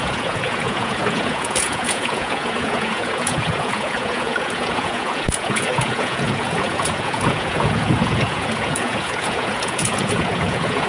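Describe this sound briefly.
Shallow stream running over rocks, a steady rush of water.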